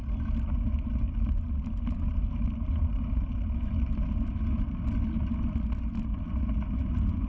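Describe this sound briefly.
Wind buffeting the microphone of an action camera on a mountain bike riding a rough dirt trail: a steady low rumble, with frequent small rattles and clicks from the bike jolting over the ground.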